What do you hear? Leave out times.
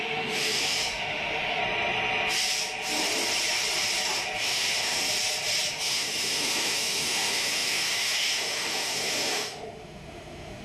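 Engine crankshaft spinning at speed on a belt-driven dynamic balancing machine, a loud hissing whir with a few brief dips.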